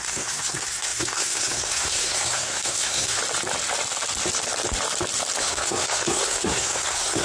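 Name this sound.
cooking pot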